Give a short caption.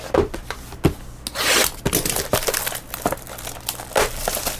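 Clear plastic shrink wrap being torn and crinkled off a trading-card hobby box, in several rustling bursts. Sharp taps of the box being handled come through.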